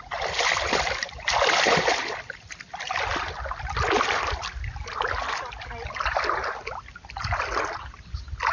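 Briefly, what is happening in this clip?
Shallow water splashing and sloshing in a long series of irregular bursts, like someone wading and moving about in ankle-deep muddy water.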